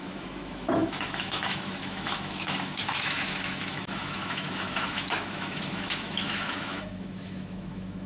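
Kitchen cooking sounds: metal utensils clattering against pots and pans with a hiss, starting about half a second in and dying down about six and a half seconds in.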